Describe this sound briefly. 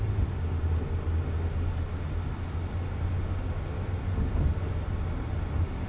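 Cabin noise inside a Waymo Jaguar I-PACE electric robotaxi. A low hum while the car waits in traffic.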